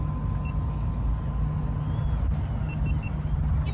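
Outdoor background noise: a steady low rumble, with a faint steady tone and a few brief, faint high chirps.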